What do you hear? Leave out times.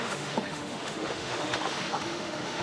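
Water splashing and rushing.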